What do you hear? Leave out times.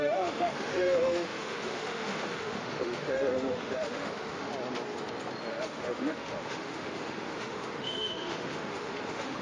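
Busy city street noise picked up on a handheld camcorder: a steady wash of traffic with indistinct voices of people around.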